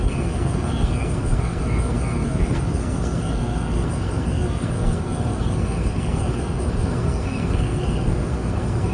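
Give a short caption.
Backyard ambience: a steady high-pitched insect trill throughout, with birds singing short chirps and repeated falling notes, over a low background rumble.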